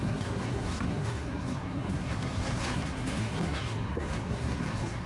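Chinese cleaver slicing through a raw prawn and knocking a few times on a plastic cutting board, over a steady low hum.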